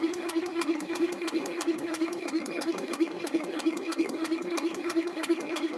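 Epson L210 inkjet printer printing a page: a steady motor hum with regular sharp clicks, about five a second, as the paper steps through.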